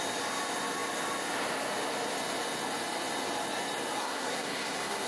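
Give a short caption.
2005 Mighty Viper B3000PXT CNC bridge mill running under power: a steady whirring hiss.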